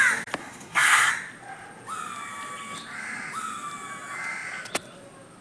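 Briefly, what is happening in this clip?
A rooster crowing.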